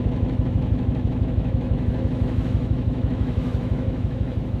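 1991 Volkswagen Westfalia camper van's engine idling with a steady, even low pulse.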